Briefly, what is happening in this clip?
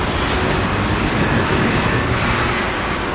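Wind buffeting the camera microphone, a steady loud rush, over the rumble of street traffic.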